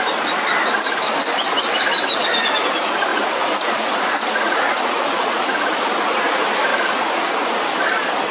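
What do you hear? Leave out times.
Outdoor bird ambience.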